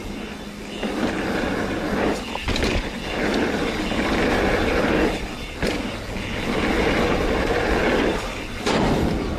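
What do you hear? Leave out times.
Mountain bike rolling fast down a dirt trail: a steady rush of tyre and wind noise.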